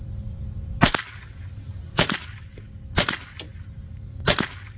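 .22 LR rifle fired four times, about a second apart, each a sharp crack with a short fading tail.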